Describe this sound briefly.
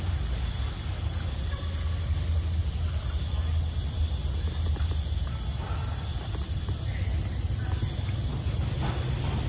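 Outdoor ambience.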